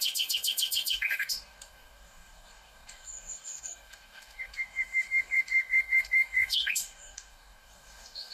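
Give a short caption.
Common nightingale singing.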